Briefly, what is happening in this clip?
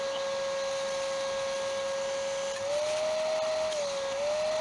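Ridgid wet/dry shop vacuum switched on, its motor spinning up to a steady, loud whine.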